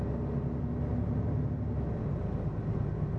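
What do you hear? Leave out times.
Hino QKG-LV234N3 city bus running, its diesel engine and road noise heard on board.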